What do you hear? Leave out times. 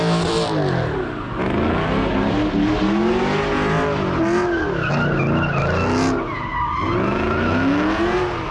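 Cars doing donuts and slides: engines revving up and falling back over and over, with tires squealing as they spin on the pavement.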